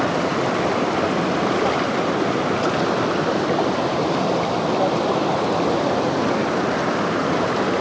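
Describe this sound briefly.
Rushing water of a shallow, rocky river, running steadily over stones.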